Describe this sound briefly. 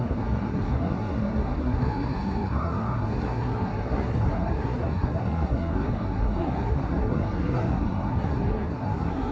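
Electric locomotive standing at the platform with its auxiliary machinery (blowers and compressor) running.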